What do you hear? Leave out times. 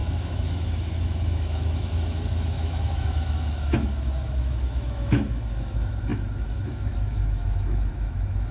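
Diesel engines of a dump truck and a small crawler bulldozer running steadily as dirt is dumped and pushed.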